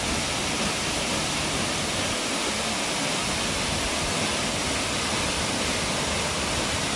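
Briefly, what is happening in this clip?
Tall waterfall.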